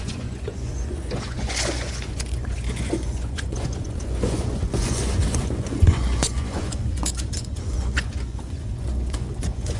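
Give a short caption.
Water splashing and trickling around a bass boat's bow over a low, steady motor hum.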